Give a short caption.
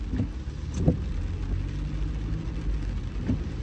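Car driving on a wet road: a steady low road and tyre rumble.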